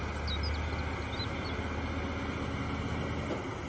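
Heavy truck's diesel engine running steadily with a deep low drone, pulling the heavy load of a large excavator on a lowboy trailer.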